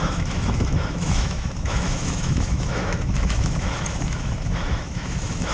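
Mountain bike rolling fast over a leaf-covered dirt forest trail: tyres crunching through the leaves and the bike rattling irregularly over bumps, with a steady wind rumble on the microphone.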